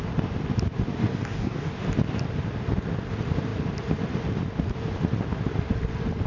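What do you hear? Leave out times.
Steady, loud wind noise buffeting the camera microphone on a road bike ridden at around 30 km/h.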